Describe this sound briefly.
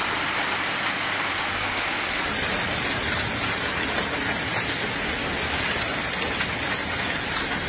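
Heavy rain and hail coming down hard: a dense, steady hiss of falling precipitation with fine pattering ticks.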